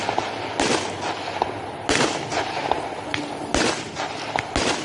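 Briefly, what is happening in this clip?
Aerial firework shells bursting.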